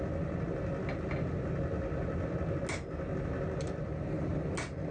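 Blacksmith's hammer striking a red-hot steel spatula blank on an anvil: a few light taps, then two loud, sharp blows about two seconds apart, over a steady drone.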